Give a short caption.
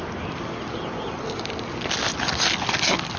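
Scattered scuffs and scrapes on an older 3-tab asphalt shingle roof.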